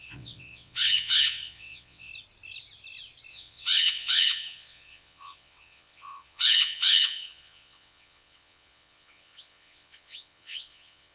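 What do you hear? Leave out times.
Tropical forest ambience.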